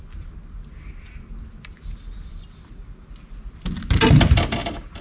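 A small bass thrashing and splashing at the boat's side, a burst of rapid strokes about three and a half seconds in lasting about a second, with faint bird chirps around it.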